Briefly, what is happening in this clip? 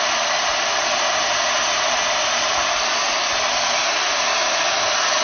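Handheld hair dryer blowing steadily, drying chalk paste on a board.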